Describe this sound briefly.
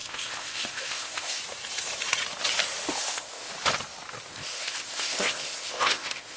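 Rustling and crinkling as a quilted fabric mat and foil-faced insulation sheets are handled, folded and smoothed flat by hand.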